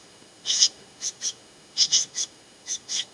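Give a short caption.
Parrot nestlings in a tree hollow chirping to beg for food.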